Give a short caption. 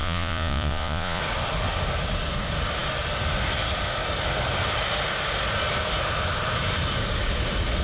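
The four Pratt & Whitney F117 turbofan engines of a Boeing C-17A Globemaster III, running with a steady jet whine.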